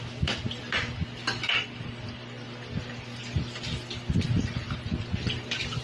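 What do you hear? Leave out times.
Live crab being cleaned with a knife in a kitchen sink.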